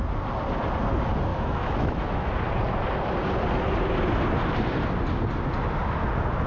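Car driving at highway speed: a steady rumble of road and wind noise, swelling slightly around the middle.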